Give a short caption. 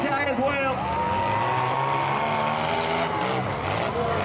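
Demolition derby car engines running as the cars drive into a dirt arena, a steady low rumble under a voice.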